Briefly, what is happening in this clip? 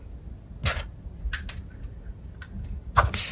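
Small plastic Lego pieces clicking and tapping on a table as they are picked up and pressed onto the build, in separate irregular clicks.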